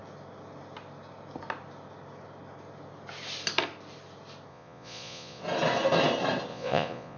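Kitchen handling sounds: a knife and toasted burger buns on a stone countertop, with a few light clicks, a sharp clink of metal about three seconds in, and a louder stretch of scraping and rustling near the end.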